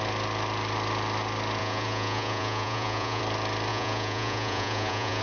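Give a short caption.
Petrol-engined inflator fan running steadily at high speed, blowing cold air into a hot-air balloon envelope during cold inflation: a constant engine hum under a loud rush of air.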